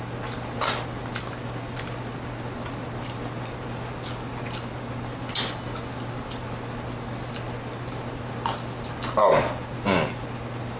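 Close-miked mouth sounds of eating spaghetti: quiet wet chewing with a few sharp lip smacks, then two louder slurps that slide down in pitch about nine and a half seconds in.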